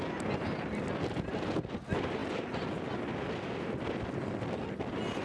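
Wind buffeting the camcorder's microphone, a loud steady rumble, with a brief lull about two seconds in.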